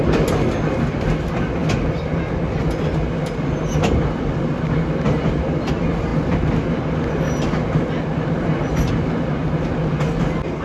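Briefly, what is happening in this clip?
Electric trolley car running on its track.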